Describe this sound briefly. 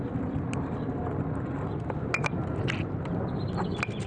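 Stone pestle mashing roasted tomatoes in a granite mortar: a steady wet squishing with scattered sharp clicks of stone against stone.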